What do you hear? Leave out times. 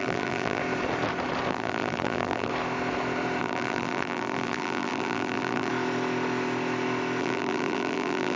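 Motorboat engine running steadily at speed while towing a tube, a constant hum with the rush of the churning wake beneath it.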